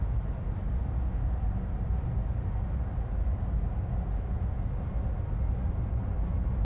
Berlin Bürknerstr., backyard window - distant Mayday demonstration drone
1st of May demonstration drone from afar
(Sony PCM D50, Primo EM172)
Berlin, Germany, May 2017